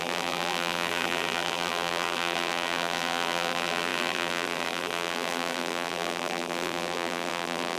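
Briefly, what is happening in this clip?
Menzi Muck A71 walking excavator's engine running steadily.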